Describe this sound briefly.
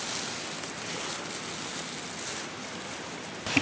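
Steady outdoor hiss of light wind in a forest.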